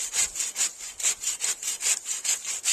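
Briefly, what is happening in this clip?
Hand saw cutting through wood in runs of quick, even back-and-forth strokes, pausing and starting again a few times.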